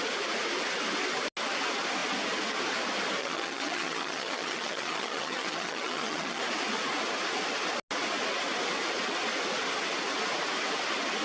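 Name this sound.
waterfall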